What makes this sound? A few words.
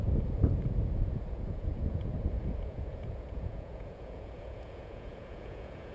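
wind noise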